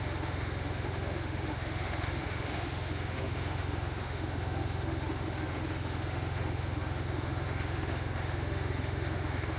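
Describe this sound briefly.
Well water gushing steadily from a pump's outlet pipe and splashing into a stone basin, over the steady low running of the water pump's motor.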